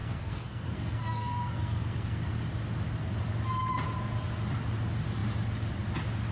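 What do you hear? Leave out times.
Freight train rolling past with a steady low rumble of wheels on rail.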